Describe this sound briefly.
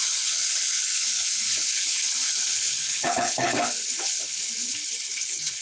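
Chopped onions sizzling as they fry in oil in an aluminium pot, stirred with a wooden spoon that knocks and scrapes lightly against the pot.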